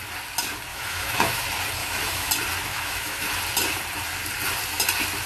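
Diced potatoes, tomato and cumin sizzling steadily in hot oil in a non-stick kadhai while a slotted steel spoon stirs them, with a few short scrapes and knocks of the spoon against the pan.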